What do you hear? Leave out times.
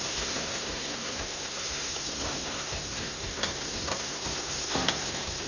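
Chicken strips sizzling steadily in oil on a hot flat-top griddle, with a spatula scraping and clicking on the griddle plate now and then as the meat is turned.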